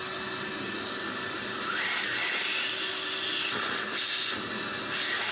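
Vacuum cleaner running steadily, sucking up oily grime around the empty fuel pump opening in an engine's valley. Its sound shifts briefly a couple of times as the nozzle picks up debris.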